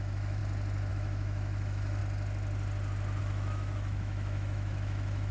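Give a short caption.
Tractor engine running steadily at constant speed, driving the hydraulic pump of a PTO-powered backhoe while it digs. Scattered cracks and clicks come from the bucket tearing through soil and roots.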